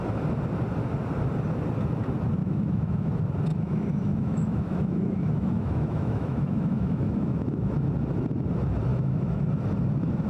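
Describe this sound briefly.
Motorcycle engine running at low speed in slow, crowded traffic, a steady low rumble mixed with the engines of surrounding motorcycles and scooters.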